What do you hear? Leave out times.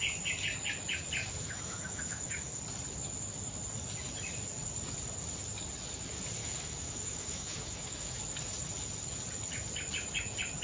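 Insects trilling steadily.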